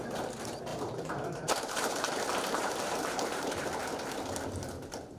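Audience applauding: dense, steady clapping from many hands that fades away near the end.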